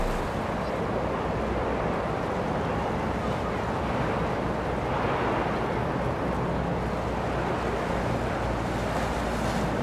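Steady rush of wind and water, an even noise without any tone that holds at one level throughout.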